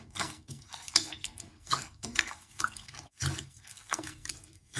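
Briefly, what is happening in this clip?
Hands squeezing and kneading slime.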